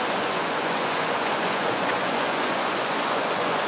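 River water rushing over a stony riffle of the Río Esva: a steady, even rush.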